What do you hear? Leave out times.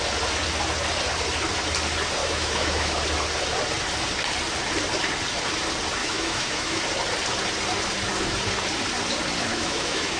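Steady rushing of water, with a few short clicks of mussel shells being handled and pried open.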